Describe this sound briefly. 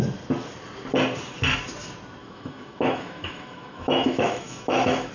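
Wooden rolling pin knocking and rolling on a plastic-covered table as a strip of dough is rolled out: a string of irregular knocks and rubs.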